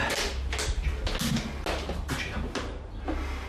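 A plastic water bottle being handled and opened: an irregular run of sharp clicks and crackles, the loudest near the start and about a second in.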